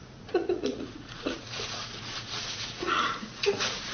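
Close-miked chewing of French fries, with a few short mouth sounds. A paper napkin rustles near the end.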